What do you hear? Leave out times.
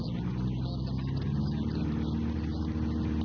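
Light aircraft's piston engine and propeller droning steadily as heard in the cockpit.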